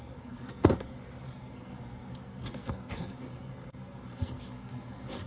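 Two sharp knocks about a second apart near the start, then a few fainter clicks, from hands handling a small MP3 player and its cable on a desk, over a steady low hum.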